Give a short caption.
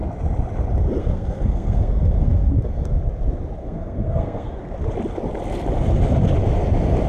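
Gusty wind buffeting the microphone, a low rumble that swells and eases, over waves splashing against a concrete seawall.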